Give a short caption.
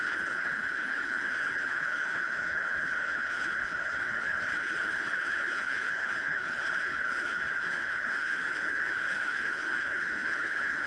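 Jet ski running on the water, with a steady high rushing noise over the engine.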